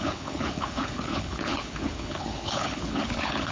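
Someone chewing a mouthful of ridged potato chips (Old Dutch Ridges Honey BBQ): soft, irregular crunches, a little louder near the end.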